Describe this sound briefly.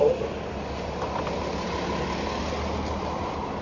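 New Flyer Xcelsior XD40 diesel city bus pulling away from a stop.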